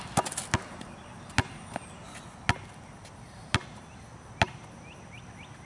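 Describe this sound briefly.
Basketball being dribbled on asphalt.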